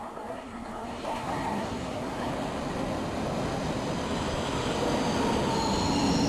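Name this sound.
subway train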